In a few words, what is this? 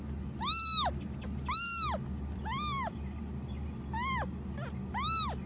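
kitten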